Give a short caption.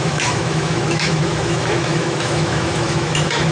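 Eating sounds: chewing on chicken wings with a scatter of short, sharp clicks.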